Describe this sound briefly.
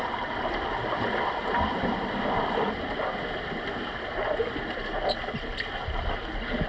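Pool water heard underwater during an underwater rugby game: a steady muffled rush and bubbling with a faint steady hum, and scattered clicks and knocks from the players.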